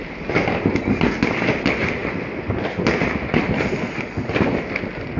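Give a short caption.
Fireworks going off across the town: a continuous barrage of bangs and crackling.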